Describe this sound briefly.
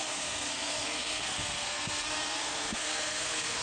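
Mariner waterproof quadcopter's motors and propellers buzzing overhead, the pitch wavering up and down as it holds against gusty wind, with wind buffeting the microphone in short low thumps.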